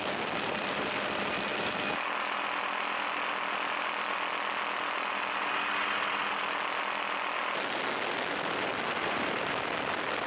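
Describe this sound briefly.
Helicopter engine and rotor noise heard from inside the cabin: a steady rushing drone with a faint high whine.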